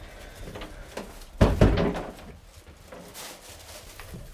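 A glazed uPVC front door being shut: a sharp click near the start, then a heavy double thud of the door meeting the frame and latching about one and a half seconds in.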